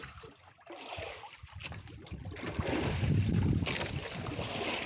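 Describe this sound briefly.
Sea water washing and slapping against an outrigger fishing boat.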